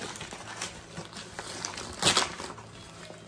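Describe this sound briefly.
Plastic parcel mailing bag crinkling as it is handled and opened.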